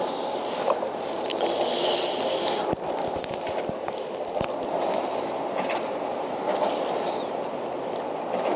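Water lapping and gurgling against a plastic kayak hull, with a few sharp clicks and knocks about two and a half to four and a half seconds in.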